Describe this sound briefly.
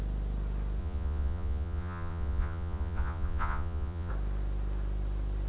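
Steady low electrical hum.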